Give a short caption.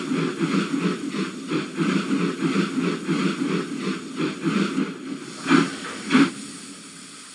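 Small steam locomotive chuffing along at a steady, even beat.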